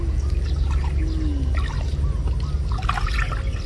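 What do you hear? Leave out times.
Water trickling and lapping as a person moves in flood water, over a steady low rumble.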